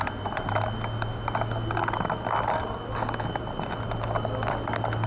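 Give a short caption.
Footsteps and wheeled carry-on suitcases being pulled along a jet bridge floor: a run of irregular clicks and rattles over a steady low hum.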